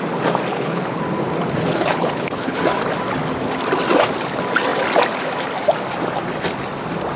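Small waves lapping and splashing close by, with irregular plinks and slaps over a steady wash of water and a faint low hum.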